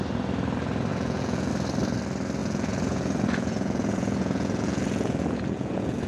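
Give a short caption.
Chicago Pneumatic portable air compressor running steadily with a low engine drone.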